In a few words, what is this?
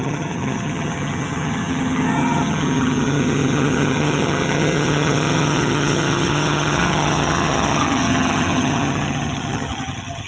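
tractor engine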